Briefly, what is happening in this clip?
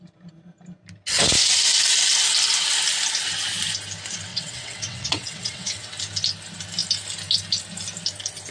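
Watermelon wedge frying in hot oil in a pan.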